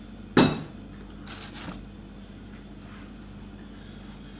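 A plastic tub of honey set down on the kitchen counter with one sharp knock, followed by a short rustle.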